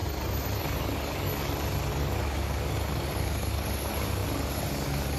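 Helicopter running close by: a steady, loud rapid low chop of the rotor blades over a wide engine hiss, with a thin, steady high whine.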